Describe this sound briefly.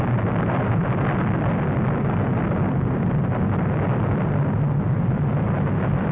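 Redstone rocket's engine roaring at liftoff and during the climb: a steady, deep rumbling noise that holds at an even level throughout.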